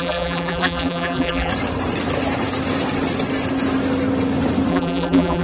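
Diesel engine of a tracked excavator running steadily, with a steady low hum.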